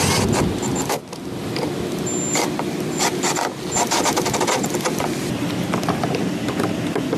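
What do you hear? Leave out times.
Cordless drill with a right-angle head driving screws that hold a plastic splash guard in a wheel well, in short runs. Between the runs the plastic guard clicks and knocks.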